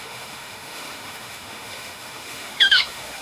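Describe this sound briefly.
Birds calling.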